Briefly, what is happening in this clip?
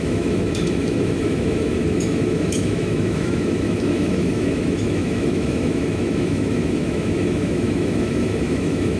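Steady low roar of a gas forge burner running.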